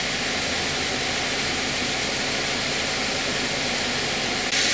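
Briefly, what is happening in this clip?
2021 Subaru Crosstrek's 2.5-litre FB25D flat-four boxer engine running steadily at its regular warm idle, past the fast-idle phase of a cold start.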